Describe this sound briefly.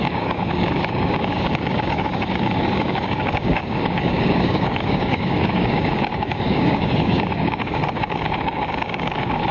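Motorcycle engine running at a steady cruising speed.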